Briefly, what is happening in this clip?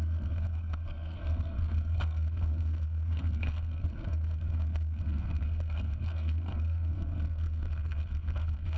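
Wind rumbling on a GoPro mounted on a mountain bike's handlebars while riding, a steady low roar. Many small rattles and knocks come through as the bike rolls over the bumpy dirt track.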